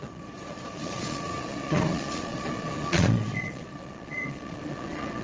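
Samsung Smart Oven microwave being loaded and shut: a softer knock about one and a half seconds in, then the door closing with a sharp clunk, followed by a few short beeps from the control-panel buttons as the cooking time is set.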